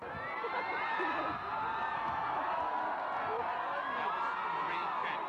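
A large crowd of graduates and spectators cheering and screaming. It breaks out suddenly right at the start and stays loud with many overlapping voices.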